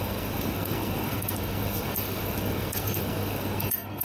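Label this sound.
knitting needles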